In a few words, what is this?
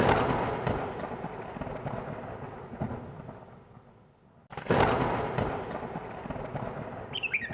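thunder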